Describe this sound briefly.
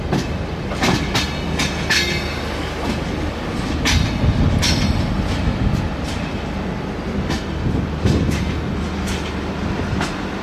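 Wheels of a moving passenger train's LHB coaches, heard from aboard, clattering over rail joints and yard pointwork.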